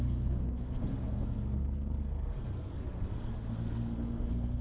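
Airport bus driving through a road tunnel, heard from inside the cabin: a loud, steady low rumble of engine and tyres, with an engine hum that drifts slightly in pitch.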